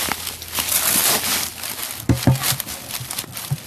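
Footsteps crunching and rustling through dry fallen leaves, with a couple of short knocks about halfway through.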